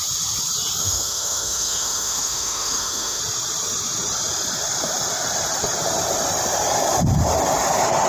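A steady high-pitched insect chorus chirring without a break, with a single short low thump about six and a half seconds in.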